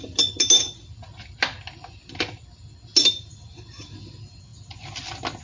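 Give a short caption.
Irregular clinks and knocks of a glass jar being handled as sliced onions are tipped into it from a plastic bowl, with separate sharp taps scattered throughout.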